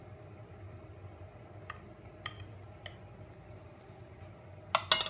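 Steel spoon pressing and levelling soaked bread in a glass baking dish, with a few light clicks of the spoon on the glass, then a loud cluster of dishware clinks and clatter near the end.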